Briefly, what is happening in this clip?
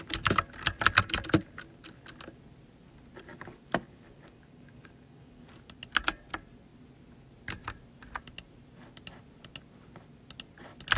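Typing on a computer keyboard: irregular flurries of keystrokes with short pauses between.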